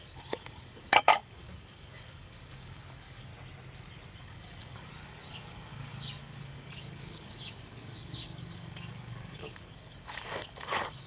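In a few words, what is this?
kitchen utensils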